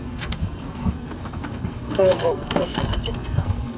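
Steady low rumble, with a few muffled spoken words in the middle.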